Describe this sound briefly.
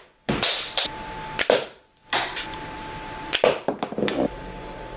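A cardboard slingshot rifle powered by 24 office rubber bands firing marbles at a plastic Blu-ray case: about five sharp cracks, each shot hitting the case, with short breaks between them.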